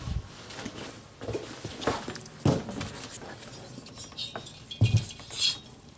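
Clinks and knocks of metal being handled on a workbench: a two-stroke motorcycle cylinder picked up and a dial bore gauge's probe head set into its bore. The knocks are scattered and irregular, the loudest a little past four and a half seconds in and again near the end.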